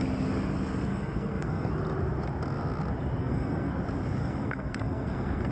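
Wind buffeting the microphone, a steady low rumble, with a faint tick or two near the end.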